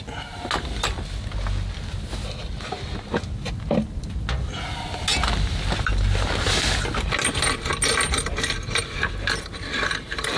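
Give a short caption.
Objects being rummaged and handled in a wooden crate: scattered knocks, scrapes and clatter of wood and small hard items.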